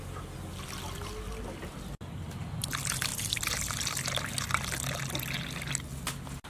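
Fish paste water poured into a bowl of flaked fish and crushed peanuts, trickling and splashing for about three seconds from roughly three seconds in.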